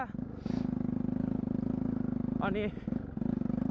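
Bajaj Pulsar NS 200 single-cylinder engine running at a low, steady pace on a rough dirt track. It drops off briefly about half a second in, then picks back up.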